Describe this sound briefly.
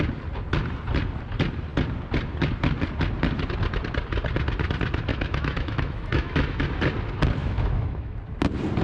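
Aerial fireworks display.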